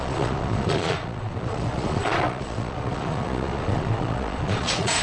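Three sharp metal clunks of transmission parts being handled on a steel workbench, the first, about half a second in, the loudest. A steady low hum runs underneath.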